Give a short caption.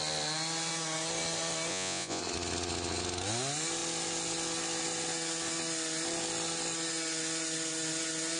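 KisanKraft KK-CSP-5720 two-stroke petrol chainsaw running at high revs, cutting through a log.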